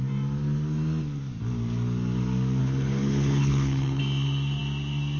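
Bajaj Pulsar N160's single-cylinder engine with stock exhaust accelerating hard past the camera, revs rising. It drops briefly about one and a half seconds in at a gear change, then climbs again and is loudest as the bike passes, about three and a half seconds in.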